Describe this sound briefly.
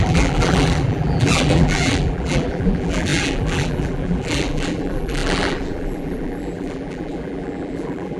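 Tram running, heard from inside: low rumble of the running gear with many clicks and rattles, fading steadily as it slows.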